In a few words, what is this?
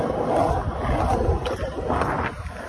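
skateboard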